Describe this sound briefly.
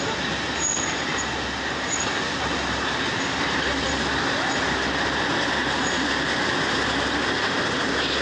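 A narrow-gauge diesel train of the Matheran Hill Railway passing close by. Its locomotive engine runs and its coaches roll over the rails in a loud, steady rumble.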